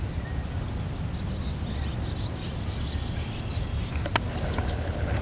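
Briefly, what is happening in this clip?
Outdoor yard ambience: small birds chirping now and then over a low, steady rumble.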